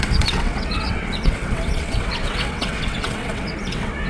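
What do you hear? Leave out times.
Budgerigars chirping.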